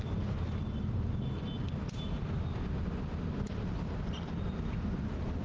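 Steady low rumble with a few sharp clicks, about two and three and a half seconds in, as plastic tent clips are hooked onto the aluminium frame poles.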